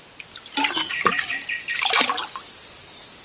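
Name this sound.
knocking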